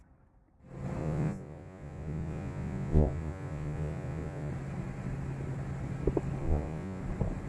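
Small motorboat's engine running steadily under way, with wind rushing over the microphone and a few sharp knocks. It starts about a second in, after a brief quiet stretch.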